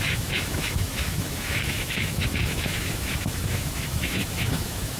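Low, steady rumble of a car driving slowly, heard from inside the cabin, with faint short hissy sounds coming and going.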